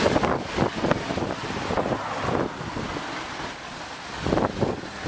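Road traffic: cars and a light box truck driving past close by over the level crossing.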